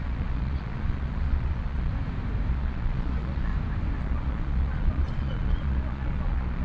苓雅區仁政里, Kaoshiung City - Late at night in the park
Running and walking people, Traffic Sound
Lingya District, Kaohsiung City, Taiwan